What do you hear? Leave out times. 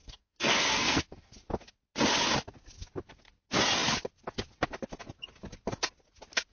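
Short bursts of power-tool noise separated by pauses.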